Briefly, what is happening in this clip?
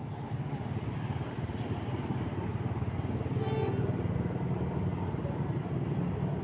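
Steady traffic rumble of buses and motorcycles: a coach's engine running as it pulls out, with motorbikes passing.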